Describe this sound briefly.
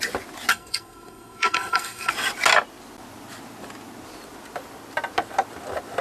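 Hard plastic toy parts and packaging being handled: a series of sharp clicks and knocks.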